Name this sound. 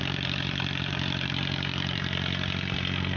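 engine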